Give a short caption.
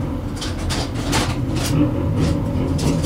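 Kitchen handling sounds: a scatter of sharp clicks and knocks, like cupboard doors and dishes being handled, over a steady low hum.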